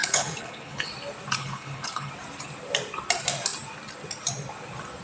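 A spoon clicking and scraping against a plate as food is scooped up: a series of short, sharp clicks at uneven intervals.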